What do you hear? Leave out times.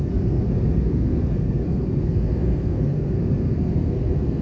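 Steady cabin roar of an Airbus A321neo in flight, heard from a window seat beside its Pratt & Whitney PW1100G geared turbofan, engine noise and rushing air together.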